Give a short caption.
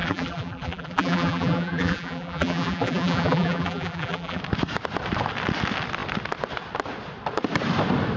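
Aerial fireworks display.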